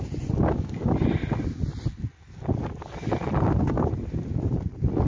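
Wind buffeting the camera microphone during a snowstorm: a gusty rumble that rises and falls, with a brief lull about two seconds in.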